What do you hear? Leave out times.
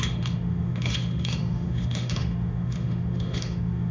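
Close-miked eating sounds.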